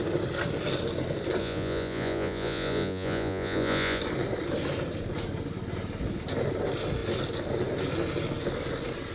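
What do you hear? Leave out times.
Hand milking: rhythmic squirts of milk from a cow's teats hissing into the froth of a partly filled aluminium pail.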